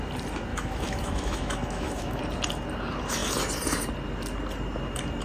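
Close-miked chewing of a mouthful of rice and boiled bitter-gourd pickle, with small wet mouth clicks and a brief louder stretch about three seconds in.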